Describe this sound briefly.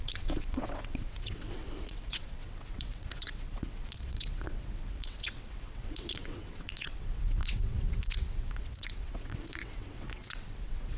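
Close-miked wet mouth sounds: irregular lip smacks and tongue clicks, many short sharp snaps at an uneven pace, with a couple of stretches of low rumble on the microphone.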